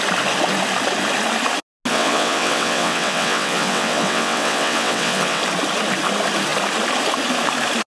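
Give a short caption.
Water of Bua Tong waterfall rushing steadily over its limestone tiers and through shallow rapids.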